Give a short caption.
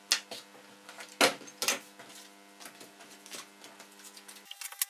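A blade drawn along a steel ruler through printed card stock on a cutting mat, heard as several short hissing strokes, with sharp knocks and clicks as the metal ruler and paper pieces are set down and moved. A steady electrical hum lies underneath.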